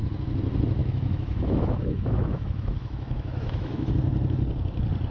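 A vehicle engine idling steadily and evenly, with a brief rustling noise about one and a half seconds in.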